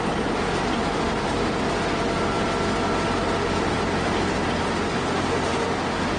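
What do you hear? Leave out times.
A 1994 TMC RTS transit bus with a Detroit Diesel Series 50 engine and Allison transmission under way, heard from inside the passenger cabin.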